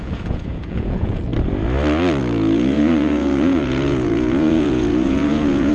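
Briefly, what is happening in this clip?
Kawasaki motocross bike's engine running hard, its pitch rising and falling over and over as the rider works the throttle and shifts.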